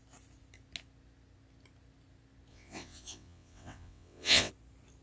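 Donruss football trading cards handled in a stack, giving faint papery clicks and rustles as the front card is slid off, with one louder scrape a little before the end.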